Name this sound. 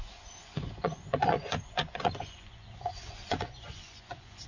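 hand tool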